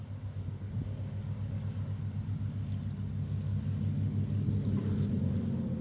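Britten-Norman BN-2 Islander's twin engines and propellers droning steadily as it lands, growing louder as it touches down and rolls along the runway toward the microphone.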